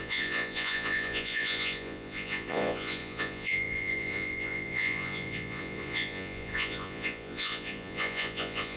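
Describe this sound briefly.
Metal spoons clinking and scraping irregularly against small bowls of cereal and milk as several people eat.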